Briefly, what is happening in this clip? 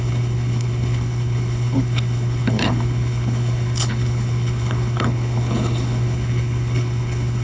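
Scattered clicks and scrapes of a steel chisel prying a Bondo-filled aluminum tube plug out of an MDF mold, and of tools and parts handled on a hard work surface.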